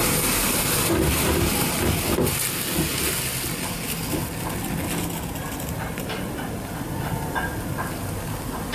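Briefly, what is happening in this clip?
White granules poured from a plastic bottle, rattling onto diecast car bodies in a plastic bowl. After a brief break, water is poured in and the paint-stripping bath fizzes and foams, a hiss that slowly dies down, with a few clicks.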